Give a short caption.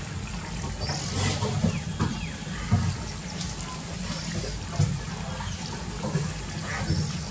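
Domestic ducks quacking now and then in short calls on a pond, with a few thin, high chirps.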